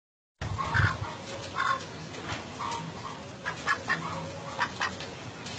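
Domestic duck giving a string of short, soft quacking calls over a steady background hiss, starting about half a second in after a brief silence.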